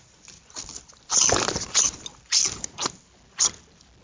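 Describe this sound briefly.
A pony mouthing and nibbling a cat's fur up close.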